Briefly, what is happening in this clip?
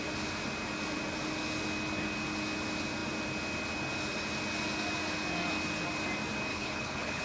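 Yotta UV flatbed printer running while it prints: a steady whirring hum with a constant high whine.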